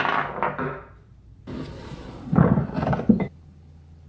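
Metal parts of an antique Alemite grease gun clattering on a wooden workbench as the spout and its steel washer are pried free of the body, the washer dropping with a brief metallic ring. A second run of clatter and knocks follows as the tools and spout are handled, cutting off suddenly about three and a half seconds in.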